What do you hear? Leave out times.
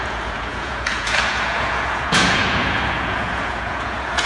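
Ice hockey shooting drill: sticks hitting pucks and pucks thudding into the goalie, a handful of sharp hits over a steady rink noise.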